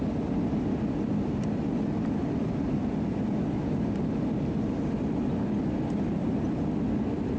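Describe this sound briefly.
Cabin noise inside an Airbus A320 airliner on approach: a steady, even, low rumble of the engines and airflow that holds the same level throughout.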